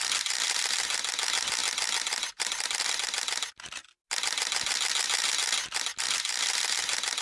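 Many camera shutters from a crowd of photographers firing in rapid, overlapping bursts, a dense clatter of clicks with a short pause about three and a half seconds in.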